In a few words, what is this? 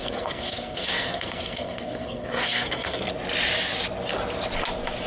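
ratchet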